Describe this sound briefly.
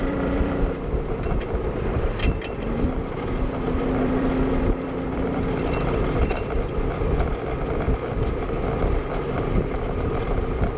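1950 GMC 970 truck's Detroit Diesel 6-71 two-stroke engine pulling along the highway.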